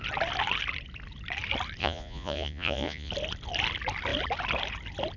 Underwater recording in Svratka river in Zidlochovice. I was recording in several different depths. It was from 3 meters to 10 centimetres. Temperature was -10 Celsius.
Jihomoravský kraj, Jihovýchod, Česko